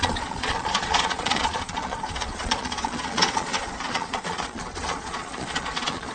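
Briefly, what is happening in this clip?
Car alternator converted to an electric motor, whirring steadily as it drives a pedal go-kart, with the tyres crunching and rattling over gravel.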